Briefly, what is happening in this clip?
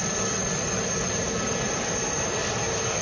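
Jet airliner engines running steadily. A constant rush of noise carries several thin whining tones on top, holding their pitch without rising or falling.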